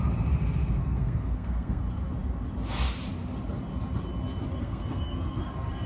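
BNSF SD70ACe diesel locomotives coasting past beneath, their engines a low rumble that fades after about a second, with a brief hiss about three seconds in. Empty coal hopper cars then roll by with repeated wheel knocks and a faint high wheel squeal near the end.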